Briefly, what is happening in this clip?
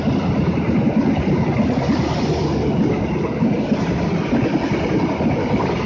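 Railway passenger coaches passing close at speed: a loud, steady rumble of wheels running on the rails.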